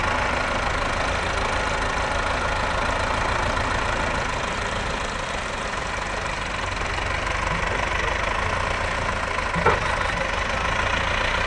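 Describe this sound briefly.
Diesel tractor engines running steadily near idle.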